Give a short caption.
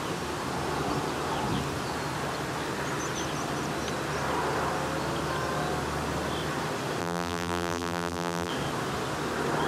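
Distant drone of a Maule M-5 light aircraft's piston engine and propeller on approach, faint and steady, swelling a little now and then.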